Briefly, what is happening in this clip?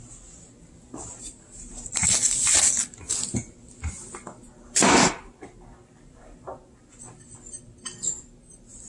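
A wooden rolling pin on pastry dough on a granite counter.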